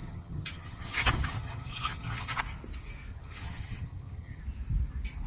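A steady high-pitched hiss with low rumble underneath, broken by a few faint clicks and two soft low thumps near the end.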